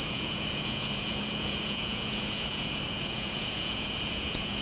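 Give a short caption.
Crickets calling in a steady, unbroken high-pitched chorus at a few different pitches.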